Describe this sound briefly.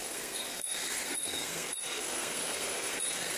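Surf washing on a rocky beach with wind on the microphone, and a small bell on a fishing rod's tip jingling in short irregular rings as the rod moves with a fish on the line.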